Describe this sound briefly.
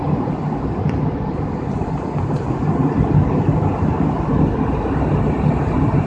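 Steady drone of an airliner in cruise heard from inside the cabin: engine noise and rushing air with a steady low hum.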